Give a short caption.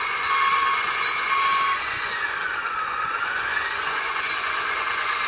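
Radio-controlled O&K L55 model wheel loader driving and working its bucket in snow: the high whine of its electric drive and gears rises and falls with its moves.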